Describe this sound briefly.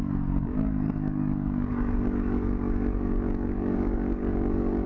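A KTM 690 SMC R's single-cylinder engine through an Arrow Thunder slip-on exhaust with its dB-killer fitted, heard from the rider's backpack while riding. The revs climb and fall again and again.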